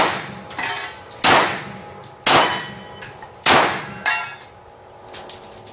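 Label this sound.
pistol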